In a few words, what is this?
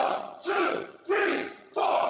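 crowd shouting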